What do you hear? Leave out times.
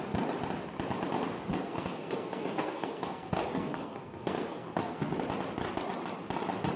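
Firecrackers going off nonstop, a rapid unbroken rattle of sharp bangs.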